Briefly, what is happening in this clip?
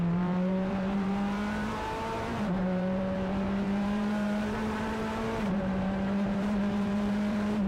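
In-cockpit sound of an NP-01 prototype race car's Mazda four-cylinder engine under hard load, its note held steady at high revs.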